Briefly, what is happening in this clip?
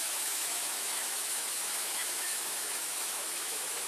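Steady rush of water falling and splashing over rocks at a waterfall, a constant hiss-like roar with no pitch.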